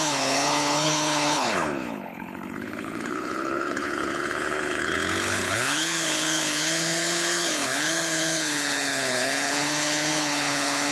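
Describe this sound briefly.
Husqvarna two-stroke chainsaw cutting into oak at full throttle, its engine note sagging and wavering as the chain bites.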